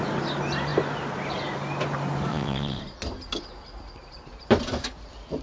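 Birds chirping over a steady low hum. Then, about three seconds in, the background drops away and a few sharp knocks and clunks follow as a bottle is lifted out of a wicker basket.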